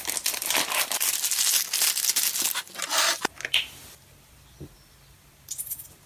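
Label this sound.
plastic wrapper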